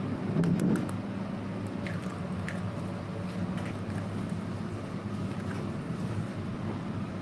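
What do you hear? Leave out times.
Restaurant kitchen sounds.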